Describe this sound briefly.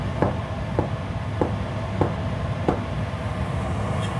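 Kitchen knife slicing through a block of tempeh and knocking on the cutting board.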